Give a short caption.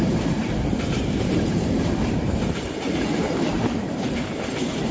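A freight train's empty flat wagons rolling past close by, their wheels clattering steadily on the rails.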